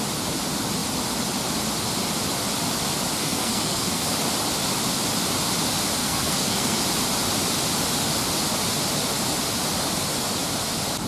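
Steady outdoor hiss with a high, even band of noise that cuts off about ten and a half seconds in. Near the end a low buzz comes in, like a fly flying close past.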